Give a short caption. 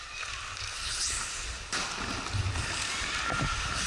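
Ice hockey skate blades scraping and hissing on the ice, with scattered dull thuds.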